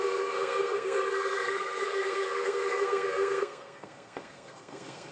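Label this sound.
steam whistle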